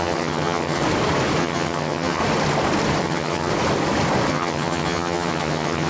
Leona Heights park creek, upstream ---- Oakland - Leona Heights park creek, upstream ---- Oakland
water roaring and rushing through a narrow canyon of Leona ... this is my favorite East Bay creek and hike alongside of it... It doesn't look like on a picture from above, but Leona canyon is actually very beautiful and it holds some of the last first grove redwoods in East Bay
Alameda County, California, United States of America, 7 March 2010, 03:10